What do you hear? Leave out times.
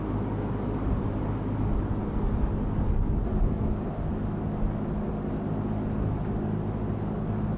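John Deere 4066R compact tractor's diesel engine idling steadily.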